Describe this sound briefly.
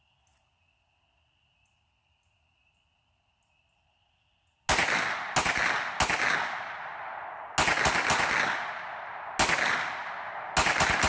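A 9mm carbine fired semi-automatically.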